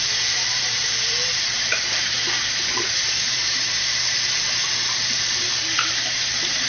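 Bathroom sink tap running in a steady stream while shaving lather is rinsed off the face. The water cuts off suddenly at the end as the tap is shut.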